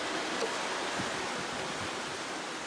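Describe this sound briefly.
Steady outdoor background hiss, like a light rustle of air and foliage.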